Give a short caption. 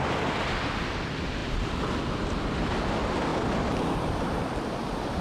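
Sea surf breaking on a pebble beach.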